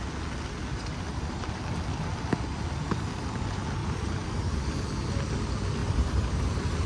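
Heavy rain falling steadily, with a few sharper drop taps about two and a half seconds in. A low rumble builds up under it near the end.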